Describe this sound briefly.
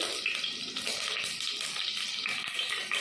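Cooking oil sizzling and crackling as it heats in a pot.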